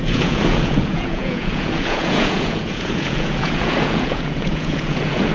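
Wind noise on the microphone over small river waves washing onto a sandy shore, the wash swelling and easing every second or so.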